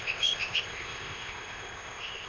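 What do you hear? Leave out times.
A flock of shorebirds calling.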